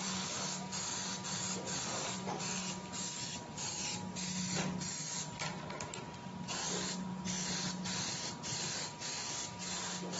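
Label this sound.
spray can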